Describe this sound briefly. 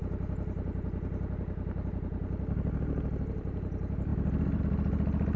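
Honda Africa Twin 1100's parallel-twin engine runs steadily at low revs.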